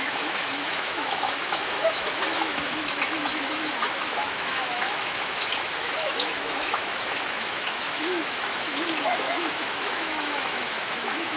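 Steady rain falling, a continuous patter of drops, with faint, indistinct calls rising and falling over it now and then.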